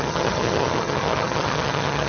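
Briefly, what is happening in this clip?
Steady rush of a fountain's water curtain cascading around its base.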